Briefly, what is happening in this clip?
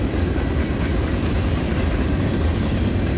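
Freight cars of a mixed freight train rolling past: a loud, steady rumble of steel wheels on the rails.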